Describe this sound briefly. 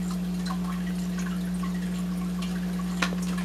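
A steady low hum runs under faint scattered ticks.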